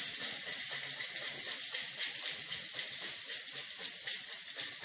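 Boston cocktail shaker (tin over glass) shaken hard with ice and liquid inside: a fast, continuous rattling swish of ice against the shaker.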